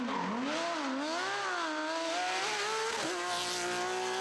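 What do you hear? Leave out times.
Several rally cars in turn, driven flat out on a special stage: engines revving hard and dropping back again and again through gear changes and lifts, with tyres scrabbling on a loose, dusty surface.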